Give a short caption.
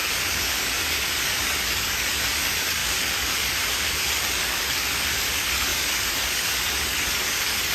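A small terraced ribbon waterfall, about 10 m high, splashing down a rock face: a steady, even rush of falling water, brightest in the higher pitches, with a faint low rumble beneath.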